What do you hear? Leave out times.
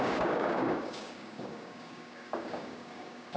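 Boxing gloves landing punches in sparring.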